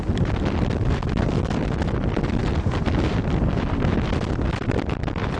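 Strong gusty wind buffeting the microphone over the rumble of a four-engine jet airliner's engines as it rolls out on the runway after landing.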